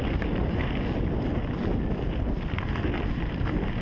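Wind buffeting a GoPro's microphone on a mountain bike riding a dirt singletrack: a steady low rumble with scattered light ticks and rattles from the bike over the ground.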